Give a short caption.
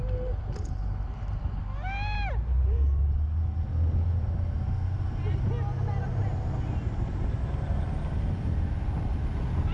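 A parasail boat's engine runs steadily.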